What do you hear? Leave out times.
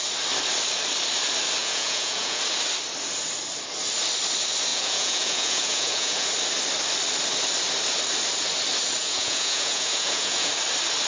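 Oxy-acetylene cutting torch with a washing tip running with the cutting oxygen on: a loud, steady hiss as the jet wash cuts a backing strip off a steel plate.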